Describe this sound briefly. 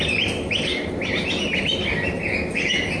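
Several ducklings peeping: a continuous stream of short, high-pitched chirps, often overlapping.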